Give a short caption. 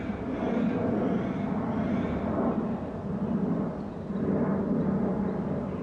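Loud, uneven low rumble of outdoor background noise.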